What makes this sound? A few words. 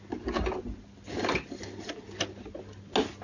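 sewing machine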